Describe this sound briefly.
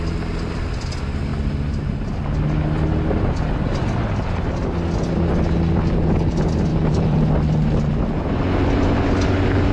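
Jeep Wrangler JL driving on a forest service road: the engine runs steadily, its pitch stepping and gliding up and down as the speed changes, over continuous road and tyre noise.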